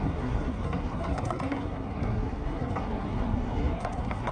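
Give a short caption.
Off-road vehicle's engine running under steady throttle while driving over sand.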